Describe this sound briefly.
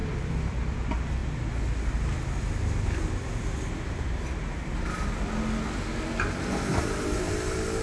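Steady road traffic noise with a low rumble.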